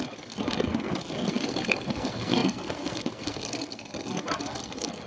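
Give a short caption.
Riding noise of a mountain bike on a dirt road, picked up by a camera on the handlebars: wind buffeting the microphone and tyres rumbling over the dirt, with frequent rattles and knocks from bumps.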